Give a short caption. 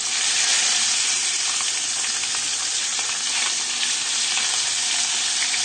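Whole tengra catfish frying in hot mustard oil in a kadai.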